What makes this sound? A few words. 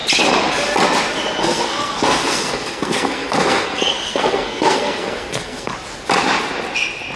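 tennis racket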